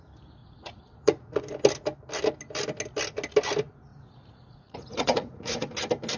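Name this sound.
ratchet wrench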